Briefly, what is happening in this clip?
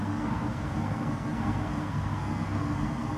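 Steady low hum and hiss of an underground room's background noise.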